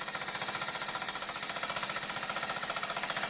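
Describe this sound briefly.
Corded Bosch electric jackhammer hammering steadily, its chisel breaking up a concrete patio slab.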